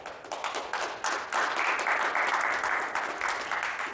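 Audience applauding: scattered claps at first, thickening into full applause about one and a half seconds in, then fading near the end.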